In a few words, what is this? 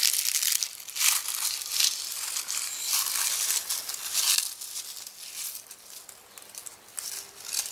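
dry leaves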